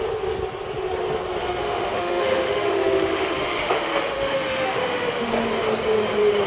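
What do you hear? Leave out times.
Soviet-built Ev-series metro train (Metrowagonmash, Mytishchi) arriving through the tunnel and into the station, growing louder as it comes. Its motor and gear whine falls steadily in pitch as it brakes to a stop, with a few sharp clicks along the way.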